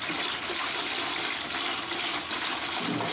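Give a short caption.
Water splashing and sloshing in a plastic bucket, a continuous rushing with many small splashes.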